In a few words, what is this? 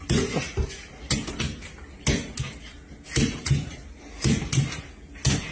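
hand smack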